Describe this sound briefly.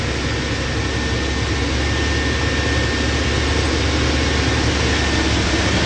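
Farm truck's engine and road noise heard inside the cab while driving slowly: a steady low rumble with a faint steady whine above it.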